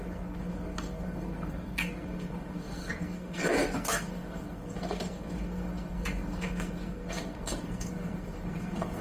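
Wet mouth sounds of eating with the hands: chewing, lip smacks and finger-sucking on fufu with okra soup and chicken, scattered throughout, with a louder pair of smacks about three and a half seconds in. A faint steady hum runs underneath.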